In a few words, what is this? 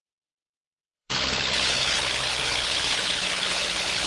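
tractor engine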